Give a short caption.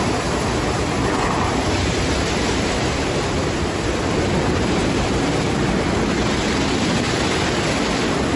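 Tunnel car wash running: a steady rush of water spray mixed with the whirring and scrubbing of large spinning wash brushes, with occasional low thuds.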